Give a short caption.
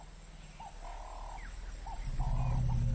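Frogs calling by the water.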